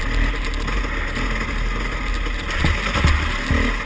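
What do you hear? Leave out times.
Dirt bike engine running hard, its pitch and loudness rising and falling with the throttle, with frequent knocks and rattles as the bike hits bumps and roots on the trail.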